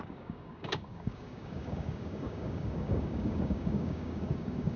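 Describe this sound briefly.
Thunderstorm: steady rain with scattered sharp clicks and knocks.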